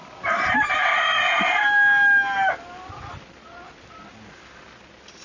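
A rooster crowing once, starting about half a second in and lasting just over two seconds, the call trailing off at the end.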